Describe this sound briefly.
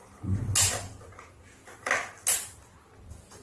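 Plastic toy parts and cardboard packaging being handled as a toy gun set is taken out of its box: a run of rustling and clattering.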